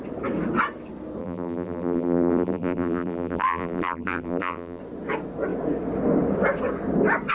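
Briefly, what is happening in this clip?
Border collie puppies yapping and barking in short, high-pitched yips as they play-fight.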